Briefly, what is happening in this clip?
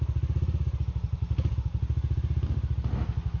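Trials motorcycle engine running steadily at low revs, with a few short knocks.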